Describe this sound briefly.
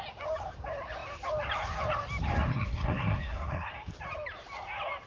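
A pack of beagles baying on a running rabbit: many overlapping short bawls and yelps, steady throughout.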